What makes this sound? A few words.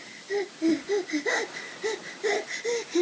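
baby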